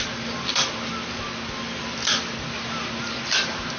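Kitchen shears snipping through the bones along a Pacific cod's backbone: four crisp cuts at uneven intervals, over a low steady hum.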